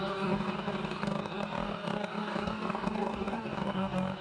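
Quadcopter drone's electric motors and propellers buzzing in flight, heard from the camera mounted on the drone itself: a steady layered hum with a high whine above it. The tones waver and shift in pitch about four seconds in, as the motor speeds change.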